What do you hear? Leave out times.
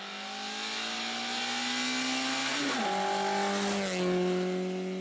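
Small hatchback race car's engine revving hard through a cone slalom, the pitch climbing and dropping over and over with the throttle and gear changes.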